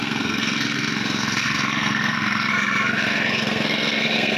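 Small portable engine-driven water pump running steadily at a constant speed while it pumps water out of a drain through its hoses.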